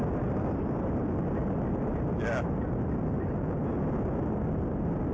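Strong wind buffeting the camera's microphone: a loud, steady low rush.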